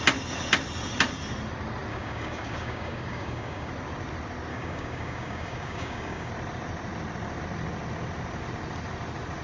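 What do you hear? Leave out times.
Steady low rumble of a heavy truck engine running amid road traffic.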